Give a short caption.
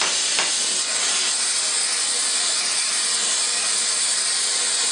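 Gas torch hissing steadily on a hot steel pipe held in a vise.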